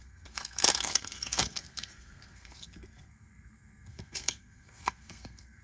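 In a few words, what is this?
booster pack wrapper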